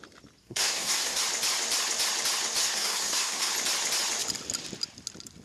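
UTAS XTR-12 semi-automatic 12-gauge shotgun fired in rapid succession, several shots a second for about four seconds, starting about a second in, as the 14-round magazine is emptied.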